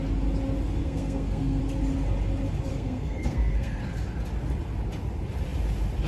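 Car elevator's drive humming steadily as the platform carries the car between floors, cutting out about two seconds in as the lift comes to a stop. A brief falling squeal follows, over a low rumble, heard from inside the car.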